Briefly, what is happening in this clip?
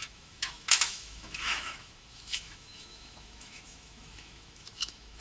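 Irregular small metallic clicks and clinks of screws, bolts and metal parts being handled and set down on the metal base plate of a desktop fiber laser marking machine during assembly.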